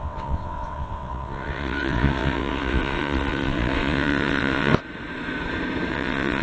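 Ride-on Power Wheels toy electric motor and gearbox running the tank's track on a bare-wire battery connection during a motor test. It starts about one and a half seconds in, cuts off suddenly about four and a half seconds in, then runs again more quietly.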